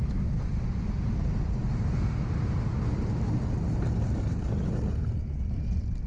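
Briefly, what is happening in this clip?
DN iceboat sailing at speed: a loud steady rumble of wind buffeting the microphone and the runners travelling over the ice.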